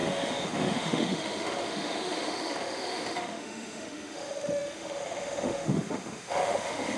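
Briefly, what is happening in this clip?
Metal lathe turning a welded steel shaft, its cutting tool machining down the weld bead at the joint: stretches of cutting noise broken by many sharp knocks.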